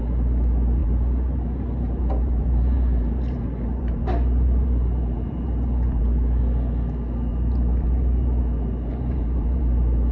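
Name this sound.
mechanical hum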